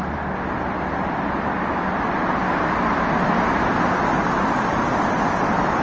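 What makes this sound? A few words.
road traffic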